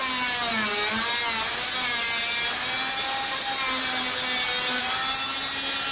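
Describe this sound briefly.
Handheld power tool with a flat blade running, cutting away the old perished bath sealant: a steady motor whine whose pitch wavers and dips as the blade is pushed along the joint.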